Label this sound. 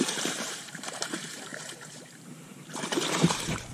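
water splash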